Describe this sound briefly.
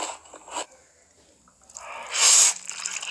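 Close-miked mouth sounds of someone slurping and chewing saucy noodles.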